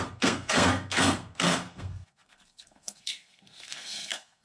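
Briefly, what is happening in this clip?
A cordless drill-driver running in short bursts as it drives screws into rough-cut lumber framing.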